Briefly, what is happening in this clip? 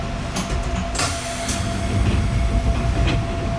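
Running noise of a Sanki Railway Hokusei Line 270-series narrow-gauge electric train heard from inside the carriage.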